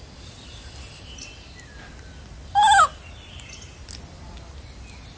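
A single short animal call about two and a half seconds in, rising in pitch and then dropping, over a quiet background with a few faint chirps.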